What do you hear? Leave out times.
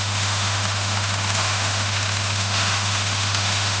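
Spaghetti with spinach, pumpkin and pine nuts sizzling in a frying pan as it is stirred, over a steady low hum.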